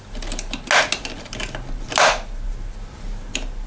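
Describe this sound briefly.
Irregular hard clicks and clatter of make-up brushes being picked through and knocked together in a container while someone searches for an angled brush.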